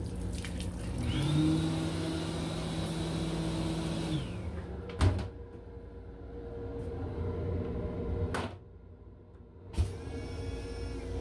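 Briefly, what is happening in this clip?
Steady hum of the M7 railcar with scattered clicks.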